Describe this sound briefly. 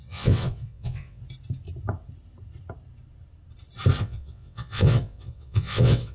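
The carrot's skin being scraped off in two long stretches of steady scraping, with a short pause between them.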